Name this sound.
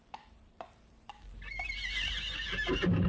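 horse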